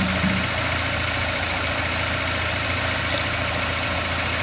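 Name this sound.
engine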